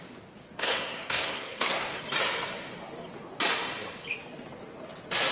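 10 m air pistols firing in an indoor range hall: about seven sharp shots at uneven intervals, each trailing off in a short echoing tail.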